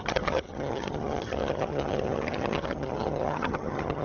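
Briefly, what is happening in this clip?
Skateboards rolling over rough concrete, with the scrape of trucks grinding a ledge and many sharp clacks of boards popping and landing.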